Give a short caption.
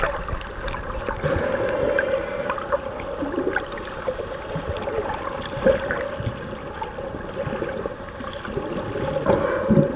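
Muffled underwater sound from a GoPro in its waterproof housing just below the surface: steady water noise with bubbling and irregular knocks and clicks.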